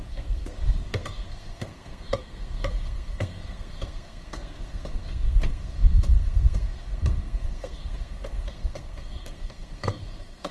Große Ackerhosgasse, Altstadt, Erfurt, Deutschland - Drain Percussion
Prominent are the percussive sounds occurring in a drain pipe, birds & cars make up the background of this soundscape on an early Sunday morning in Erfurt.
2 June 2013, 08:15